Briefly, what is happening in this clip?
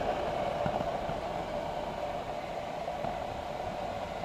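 Single-cylinder Romet ADV 250 motorcycle engine running steadily at cruising speed, heard from the moving bike together with road noise.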